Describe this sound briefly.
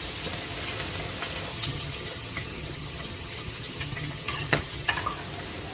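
Battered frog pieces deep-frying in hot oil in a steel wok, with a steady sizzle and many sharp crackles and pops.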